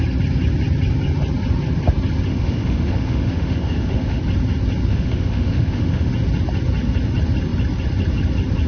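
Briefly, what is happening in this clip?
5.7 L HEMI V8 idling steadily with a fast, even ticking, the engine tick being chased.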